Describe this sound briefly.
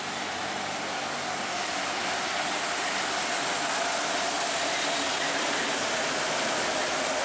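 Trucks passing on a rain-soaked road: a steady hiss of rain and tyres on wet asphalt, with the low drone of heavy diesel truck engines coming and going as the trucks go by.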